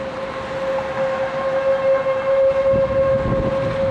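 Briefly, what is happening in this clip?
Outdoor tornado warning siren sounding a steady tone that swells and fades slightly.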